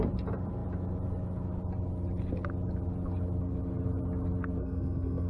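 A short thump right at the start as a just-caught crappie is swung in against the boat, then the steady hum of a Minn Kota electric trolling motor with a few faint clicks as the fish is handled.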